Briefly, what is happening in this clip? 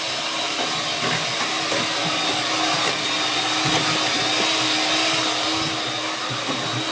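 Corded electric hand mixer running steadily, its beaters whipping a thick mash in a steel pot.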